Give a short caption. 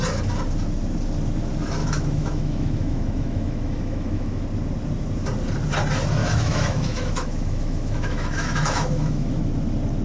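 Steady low mechanical rumble from the tractor-driven RMH VR20 vertical-auger feed mixer wagon, broken by several short bursts of scraping noise.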